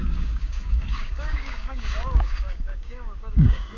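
Steady low rumble of wind buffeting the microphone, under indistinct voices, with a short thump about three and a half seconds in.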